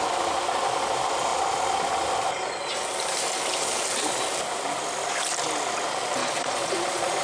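Hot oil sizzling steadily in a kadai as batter-coated potato chops (aloo chop) deep-fry, with a single sharp click about six and a half seconds in.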